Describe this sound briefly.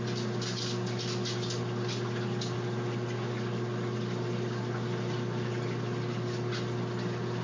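Saltwater aquarium pump and water flow.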